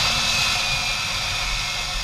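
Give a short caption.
A motorcycle on the move: wind rushing over the microphone, with the bike's engine running underneath.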